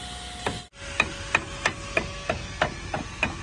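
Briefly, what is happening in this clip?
Hammer blows on steel during backhoe front-axle pin and bush work, in several quick runs of evenly spaced strikes. A loud steady machine noise comes first, before the hammering starts.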